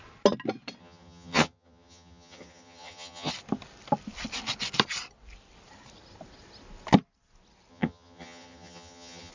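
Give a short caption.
Sharp knocks of utensils set down on a wooden table and cutting board.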